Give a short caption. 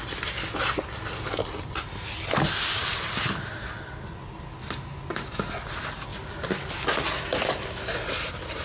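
Paper handling at a craft table: sticker sheets and a paper notebook rustling and crinkling, stickers peeled off their backing and pressed onto the page. Irregular short crackles and taps.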